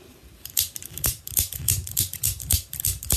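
A mini out-the-front (OTF) automatic keychain knife firing its blade out and back again and again: about nine sharp snaps, roughly three a second, starting about half a second in.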